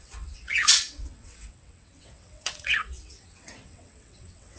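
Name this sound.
budgerigar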